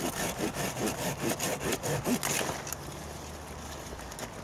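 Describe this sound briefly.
Cauliflowers being harvested by hand: large leaves rustling and brushing, and the thick stalks cut with a knife, in a busy run of crisp rasps and snaps.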